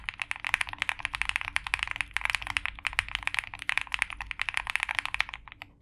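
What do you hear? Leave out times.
QK65 aluminium mechanical keyboard with lubed Sunny Side Up linear switches and PBT keycaps: a marbly, poppy clack.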